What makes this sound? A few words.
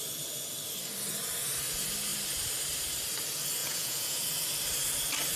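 mist coolant sprayer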